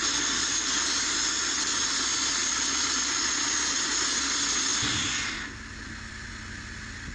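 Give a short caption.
Abrasive media-blasting nozzle hissing steadily as it blasts the rusty steel floor of a van.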